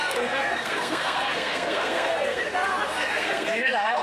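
Overlapping speech: several voices talking at once in a loud, continuous jumble.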